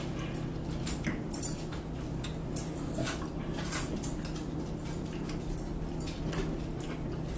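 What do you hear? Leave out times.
Eating at a table: scattered small clicks and smacks from chewing mouths and a fork on a plate, over a steady low hum.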